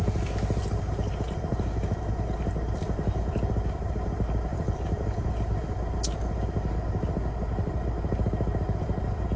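Steady low vehicle rumble heard inside a car's cabin, with one brief click about six seconds in.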